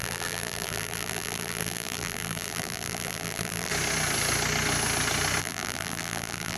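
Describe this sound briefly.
Mahindra jeep's diesel engine running at low revs as the jeep crawls over a rocky track, growing steadily louder as it approaches.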